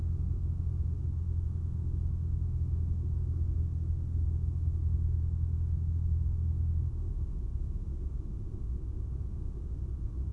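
The four-cylinder Lycoming engine and propeller of a Cessna 172SP in flight, heard inside the cockpit as a steady low drone. About six and a half seconds in, the steady note breaks up and eases slightly.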